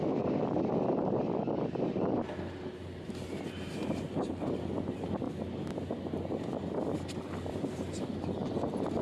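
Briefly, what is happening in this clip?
Montaz Mautino basket lift running.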